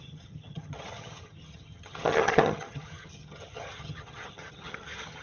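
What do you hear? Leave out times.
Manual sand-mining work: iron bars prying and scraping at sand and gravel, with stones clattering irregularly.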